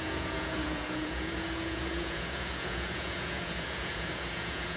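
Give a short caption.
Steady background hiss of room noise.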